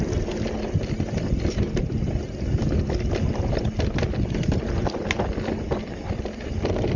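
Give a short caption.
Santa Cruz Heckler e-mountain bike riding fast down a dirt singletrack: a steady low rumble of wind on the microphone and tyres on dirt, with frequent sharp clicks and rattles from the bike over bumps.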